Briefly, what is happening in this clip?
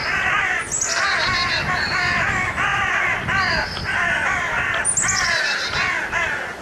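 Woodland birds.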